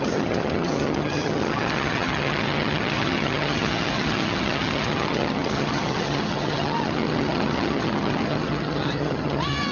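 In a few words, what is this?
wind noise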